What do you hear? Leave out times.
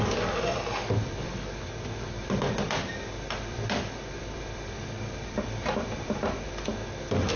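A perforated steel skimmer clinking and knocking against a steel cooking pot as boiled chicken pieces are scooped out of the stock.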